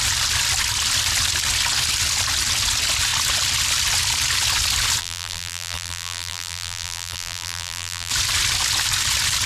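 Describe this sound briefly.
Small water cascade pouring steadily into sand, an even, unbroken trickling and splashing of water.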